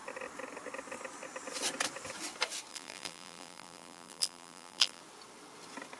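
Fine, fast rattling and scraping from copper wire ends being twisted together by hand, then two short sharp clicks about half a second apart as the buttons of a cordless soldering iron are pressed to switch it on. A little more handling rattle near the end.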